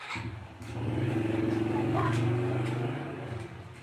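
An engine running loudly close by, with a steady low hum. It comes in about a third of a second in, swells to its loudest around the middle, then fades away near the end.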